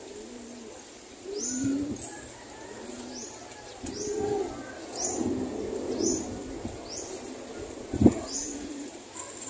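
Domestic pigeons cooing softly, several low coos in short groups, with a faint high chirp repeating about once a second. A single short thump about seven and a half seconds in.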